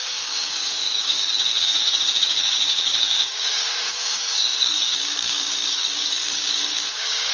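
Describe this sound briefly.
Angle grinder grinding the steel head of a hammer held in a vise, taking it back to bare metal.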